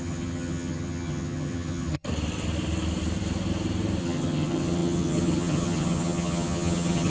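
An engine running steadily, with no revving. The sound drops out for a moment about two seconds in, then carries on a little louder.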